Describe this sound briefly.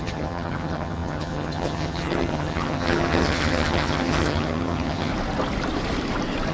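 Steady rushing of wind and choppy sea washing around a small boat, heaviest in the low rumble, with no distinct knocks or rhythm.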